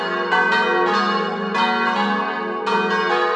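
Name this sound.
church bells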